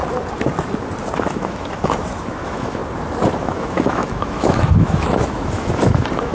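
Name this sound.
footsteps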